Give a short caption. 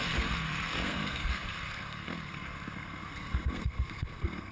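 Motocross dirt bike engine revving up and dropping back over and over as the rider accelerates and shifts through a lap, heard from a helmet-mounted camera.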